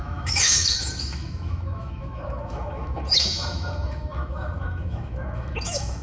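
Baby monkey giving three short, shrill squeals: about half a second in, a little after three seconds, and a fainter one near the end.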